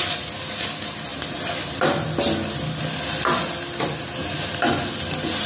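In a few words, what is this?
stirring frying food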